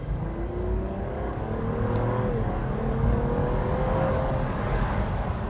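Cadillac ATS-V twin-turbo V6 in the 1948 Cadillac coupe body accelerating under load: its pitch rises, drops about two and a half seconds in as the eight-speed automatic shifts up, then rises again.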